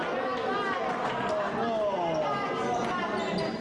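Basketball game sounds in a gym: a ball bouncing on the hardwood floor while several players and people on the benches call out over one another.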